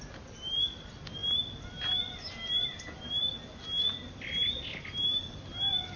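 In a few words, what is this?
bird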